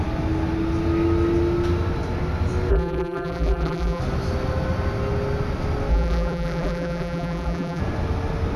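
Odakyu Tama Line electric train heard from inside the carriage as it pulls away and picks up speed. The traction motors whine, rising slowly in pitch over a steady low running rumble.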